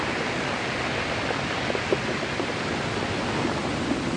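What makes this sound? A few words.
ocean waves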